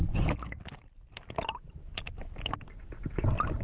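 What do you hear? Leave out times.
Small sea waves slosh against an action camera at the surface, with a steady low rumble.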